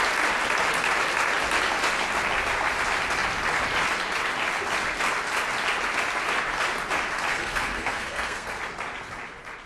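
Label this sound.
applause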